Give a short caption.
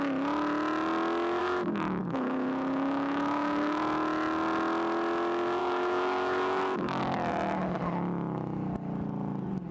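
TVR Griffith 500's 5.0-litre V8 driven hard: the revs climb and fall back again and again.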